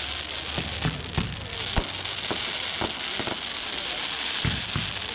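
Fireworks display: a series of sharp bangs from shells bursting, at irregular intervals of roughly half a second to a second, over a steady hiss.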